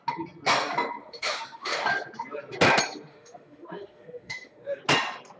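Metal weight plates being loaded onto a barbell, giving several sharp clanks and clinks spread over a few seconds, with low voices murmuring between them.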